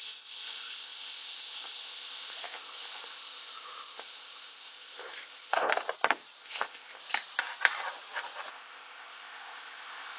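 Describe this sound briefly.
A steady high insect chorus that slowly swells and fades. Over it, a metal-cased tape measure clicks and rattles.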